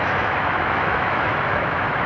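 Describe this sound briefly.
Diesel locomotive of a UTA FrontRunner commuter train approaching slowly, its engine running with a steady, even noise.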